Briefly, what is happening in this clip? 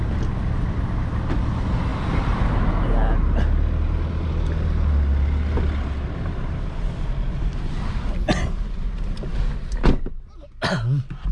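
Steady road-traffic rumble beside a busy street.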